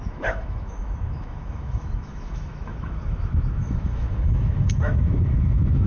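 Outdoor ambience: a low rumble of wind and road traffic that grows louder toward the end, with faint high bird chirps and two short sharp sounds, about half a second in and about five seconds in.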